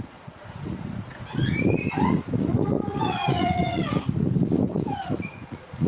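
Baby macaques giving high-pitched squealing calls: a few short ones about one and a half seconds in, a longer wavering one around three seconds, and a short falling one near the end. Scuffling and bumps from the monkeys moving about run under the calls.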